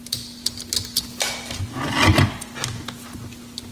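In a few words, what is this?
antenna motor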